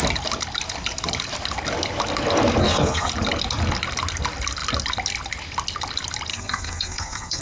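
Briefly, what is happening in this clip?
Water trickling and splashing steadily in a small stream, close to the microphone.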